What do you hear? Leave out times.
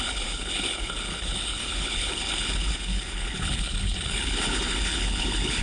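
Snowboard sliding over snow, its base and edges hissing and scraping as it swells and fades through the turns, over a constant low wind rumble on the microphone.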